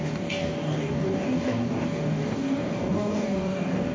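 Indistinct voices of several people murmuring in a room over a steady electrical hum, with a brief click about half a second in.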